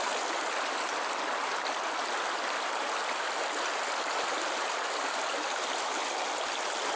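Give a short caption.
Shallow stream running over a stony bed: a steady rushing babble of water, with a few faint ticks.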